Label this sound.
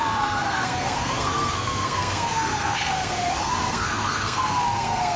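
siren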